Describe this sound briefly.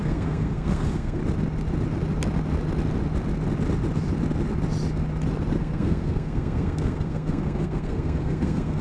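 BMW S1000 XR's inline-four engine running at steady cruising revs, one constant drone with no change in pitch, under heavy wind rush on the helmet-mounted microphone.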